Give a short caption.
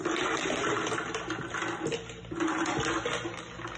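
Water and ice cubes poured from a plastic pitcher into a large glass dispenser jar, splashing and clinking, coming in a few surges as the pitcher is tipped.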